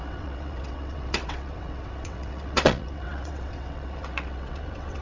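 A few small clicks and taps from handling a microwave's plastic control panel and its wiring plugs, the loudest a sharp double click about two and a half seconds in, over a steady low hum.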